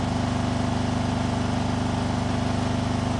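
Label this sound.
engine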